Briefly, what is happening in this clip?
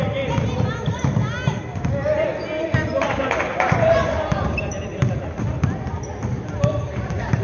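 Basketball dribbled and bouncing on an indoor court during a youth game, with many separate bounces.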